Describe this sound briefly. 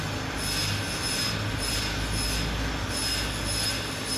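Steady low background rumble.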